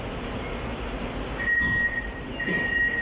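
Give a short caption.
Door chime of a Hyundai Rotem metro car.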